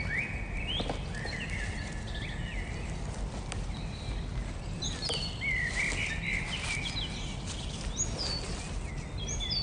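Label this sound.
bird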